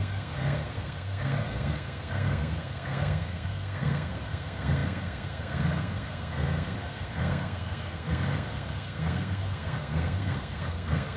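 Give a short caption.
Scania V8 truck engine running steadily, with a deep, pulsing exhaust rumble.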